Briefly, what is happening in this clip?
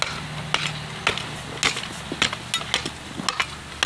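Folding steel shovel blade chopping repeatedly into hard, rocky dirt to level it.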